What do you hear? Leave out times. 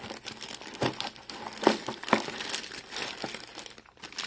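Clear plastic packaging bags crinkling and rustling as hands handle and lift plastic-wrapped lock parts out of a cardboard box, in irregular crackles with a few sharper snaps.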